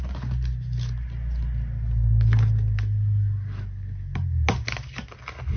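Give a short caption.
Clear plastic binder sleeves crinkling and rustling as photocards are slid into and out of their pockets.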